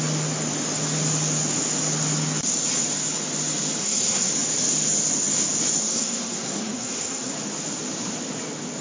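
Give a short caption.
Car-wash pressure wand spraying foaming prep soap onto a car: a steady, loud hiss of spray over a low hum.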